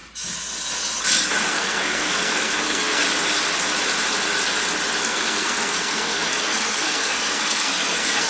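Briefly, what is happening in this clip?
Water running hard and steadily.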